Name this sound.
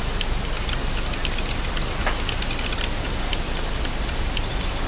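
clicks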